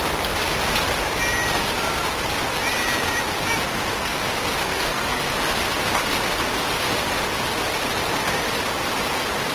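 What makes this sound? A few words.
rain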